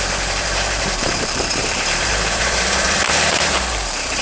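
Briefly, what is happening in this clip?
Peugeot 306 turbo diesel engine idling cold just after a hard start, a condition the owner puts down to injectors on their way out.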